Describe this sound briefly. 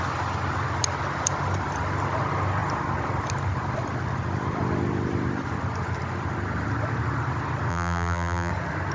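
Steady low rumble like a motor vehicle running, with a few faint sharp clicks scattered through it.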